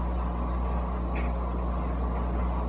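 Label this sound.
room hum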